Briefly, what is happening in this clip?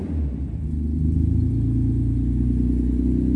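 1967 Austin-Healey engine being started.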